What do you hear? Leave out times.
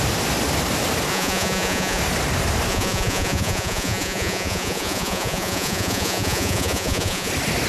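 Steady rushing noise of a tall waterfall, water falling continuously.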